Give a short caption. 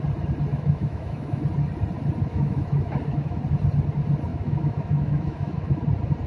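Steady low machinery drone of a ship under way, heard in its galley, with several steady tones over a deep hum.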